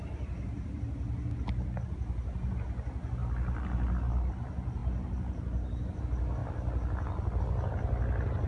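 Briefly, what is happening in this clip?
Military-type helicopter flying over low, with a steady rotor beat and engine tone.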